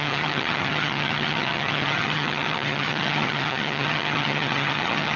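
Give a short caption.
Shin Nong rice milling machine running steadily: an even mechanical drone with a constant low hum that does not change.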